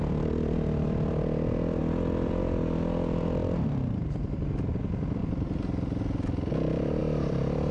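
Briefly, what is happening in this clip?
Yamaha WR250F single-cylinder four-stroke dirt bike engine running under load on a trail.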